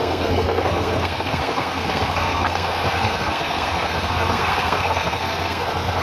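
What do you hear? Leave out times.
Passenger train coach running on the rails, heard through an open doorway.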